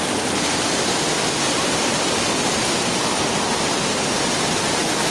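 Water rushing through a dam's gates: a steady, even rush with no break.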